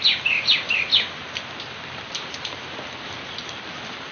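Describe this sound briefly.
Steady rain falling on garden plants and pots.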